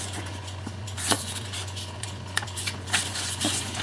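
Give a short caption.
Pages of a paper instruction booklet being leafed through: soft, irregular rustles and flicks of paper, over a steady low hum.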